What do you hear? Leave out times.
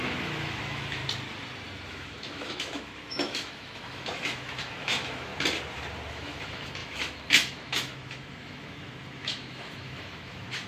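Workshop background.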